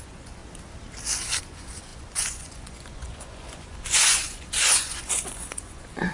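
Dry grass rustling and tearing in four short bursts, the loudest two about three and a half and four and a half seconds in.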